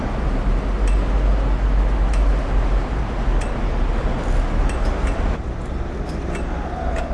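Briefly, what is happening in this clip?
Street traffic: a steady low rumble and noise of cars on the road, with scattered light ticks and clinks.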